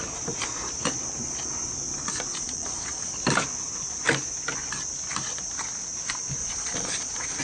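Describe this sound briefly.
Steady high-pitched drone of insects, with scattered sharp clicks and knocks of spoons against plates.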